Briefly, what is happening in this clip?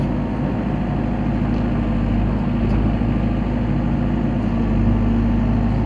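Cat 422F backhoe loader's diesel engine running steadily while the backhoe digs.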